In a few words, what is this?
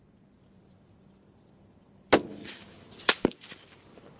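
rifle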